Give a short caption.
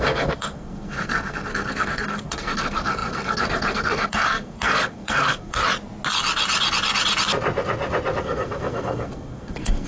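A steel tool scratches across a kitchen knife blade, marking out the design, with a few sharp clicks.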